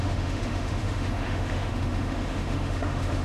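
Chicken pieces in a red cast-iron pot, still sizzling faintly over a steady low hum as they are lifted out with a utensil. There is a light clink about two and a half seconds in.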